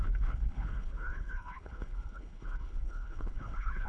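Climbing a wooden ladder: a few scattered knocks of shoes and hands on the rungs over a low handling rumble on the microphone, with faint voices of people nearby.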